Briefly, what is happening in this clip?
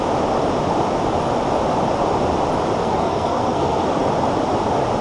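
Shallow mountain stream running over rocks and gravel riffles: a steady, even rush of water.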